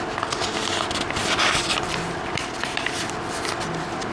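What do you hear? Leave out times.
Crisp paper pages of a handmade journal being turned and handled: irregular rustling, crinkling and soft flicks of paper.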